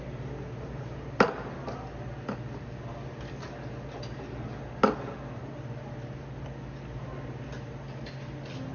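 Two sharp knocks and a few lighter clinks of a ceramic cup and metal milk pitcher being handled at an espresso machine, over a steady low hum.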